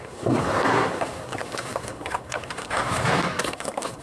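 A small screw being turned by hand with a nut driver into the sheet-metal bracket of a refrigerant identifier: a sharp metallic click near the start, then scraping and rustling of the tool and gloved hand, with scattered light clicks.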